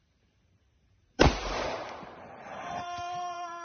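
A single loud rifle shot about one and a half seconds in, with a long trailing decay. The shot is aimed at a .50-calibre cartridge lodged in a side-by-side shotgun barrel downrange, to set off its powder. A held, pitched sound follows for over a second.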